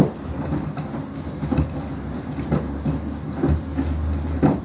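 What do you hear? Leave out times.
Beko WTK104121W washing machine drum tumbling a soaked mattress topper in the main wash, water up to the door glass.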